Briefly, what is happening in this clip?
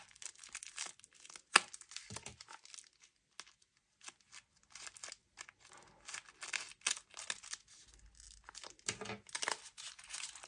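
Crinkling and tearing noises with sharp snips as scissors cut at a small foam paint roller, coming in irregular short bursts with pauses between.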